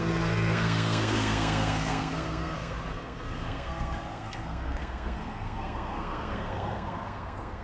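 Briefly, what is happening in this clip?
Two motor vehicles passing close by on a road.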